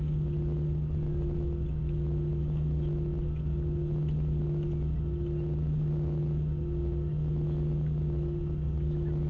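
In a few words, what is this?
jet engine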